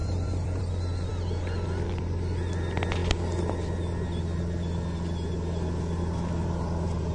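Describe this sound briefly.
1/12-scale MN99S RC crawler driving over sand and up a dirt trail, its electric motor and metal gear drive giving a steady low hum.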